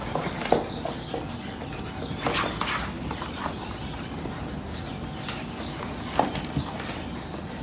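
Sheepadoodle puppies scrambling on a tile floor and against a plastic pen gate: faint, scattered clicks and scratches of claws and paws, with two sharper knocks, one about half a second in and one near the end.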